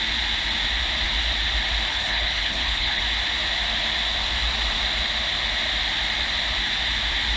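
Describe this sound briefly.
Steady rush of air around the cockpit of a Fox glider under aerotow, with a low, fluctuating rumble of wind buffeting.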